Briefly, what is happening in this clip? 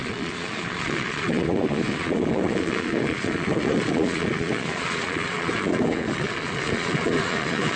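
Kubota DC105X rice combine harvester running at work, its diesel engine and threshing machinery giving a steady mechanical noise while it cuts standing rice.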